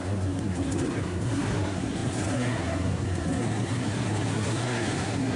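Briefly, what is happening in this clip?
Engine of a custom 1955–57 Chevrolet pickup running steadily at low speed as it rolls past.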